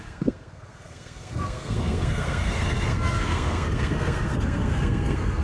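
Motorcycle or scooter riding: engine and wind noise come in loudly about one and a half seconds in as the bike gets moving, and then hold steady. Before that, over a quieter stretch, there are a couple of light knocks.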